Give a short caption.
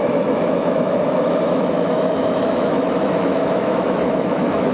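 Electric commuter train running at speed through a subway tunnel: a steady, loud rumble of wheels and car body.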